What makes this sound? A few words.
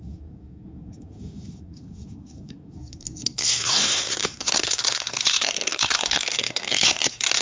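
plastic wrapper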